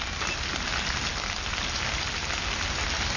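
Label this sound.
noise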